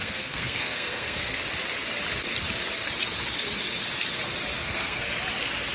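Steady rushing and trickling of swimming-pool water.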